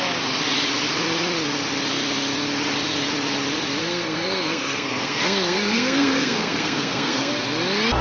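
Suzuki Bandit's inline-four engine running on the move, its note holding steady and then rising and falling several times as the rider eases off and pulls away again, over a steady hiss of wind and wet road.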